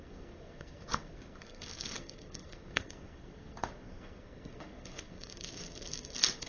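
A foil trading-card pack from an Obsidian basketball box being torn open and crinkled by hand, loudest near the end. Before that come a few light taps and clicks of the pack and box being handled.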